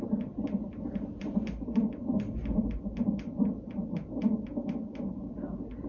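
Unborn baby's heartbeat at 34 weeks, played through the Doppler speaker of an Avalon fetal heart monitor. It is a fast, even pulse of about two and a half beats a second (around 145 a minute) over a low hum.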